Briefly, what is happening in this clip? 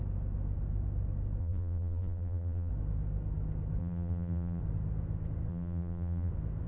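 Volvo FH 460 truck's 13-litre straight-six diesel running steadily on the road, with road noise.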